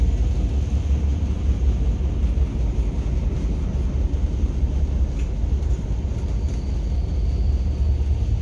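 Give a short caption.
Steady low rumble of an Indian Railways LHB passenger coach running along the track, heard from inside the coach.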